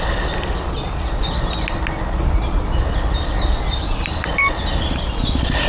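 A woodland bird singing a rapid series of short, high notes, each falling in pitch, about four a second, over a low steady background rumble, with a couple of faint clicks.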